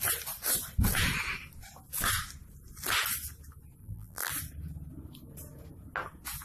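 Kitchen knife chopping a red onion on a plastic cutting board: about ten irregular sharp knocks of the blade on the board, sparser in the second half.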